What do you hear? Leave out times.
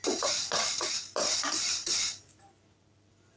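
Wooden spatula stirring and scraping sesame seeds around a dry metal kadai as they roast, the seeds rustling and clicking against the pan. It comes in two spells.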